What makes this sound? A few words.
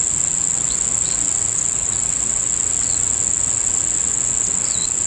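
insects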